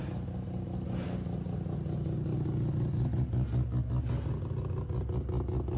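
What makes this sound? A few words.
car engine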